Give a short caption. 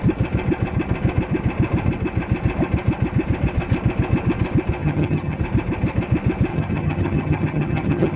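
Fishing boat's engine running steadily with a rapid, even chugging beat.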